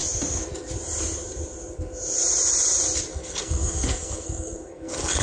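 Soft handling noise from a paper colouring book as its pages are fingered and turned, with a brief rustling hiss about two seconds in.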